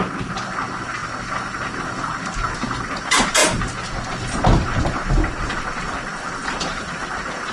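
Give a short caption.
Kitchen work noises: several sharp knocks and clatters of utensils, dishes or cabinet doors.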